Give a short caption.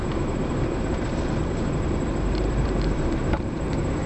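Steady low rumble of a car's engine and tyres on a rough dirt track, heard from inside the cabin.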